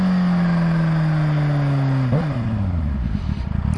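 Kawasaki Ninja H2's supercharged inline-four, running without its exhaust silencer, at motorway speed with wind rushing past. The engine note falls steadily off the throttle, then about two seconds in there is a sudden jolt and the pitch starts climbing again as it pulls.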